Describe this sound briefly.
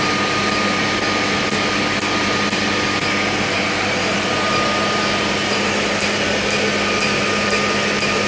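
Steady hum of the Q-switched Nd:YAG laser unit and a cold-air skin chiller, with several steady tones.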